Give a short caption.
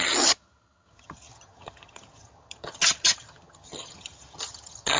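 Harbor Freight gravity-feed handheld soda blaster shooting baking soda on compressed air against a steel wheel: a loud, steady hiss.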